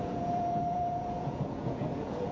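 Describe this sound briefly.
Inside a moving SMRT Kawasaki C151B electric train, with steady wheel-on-rail rumble throughout. The traction motors' whine rises in pitch as the train accelerates, holds.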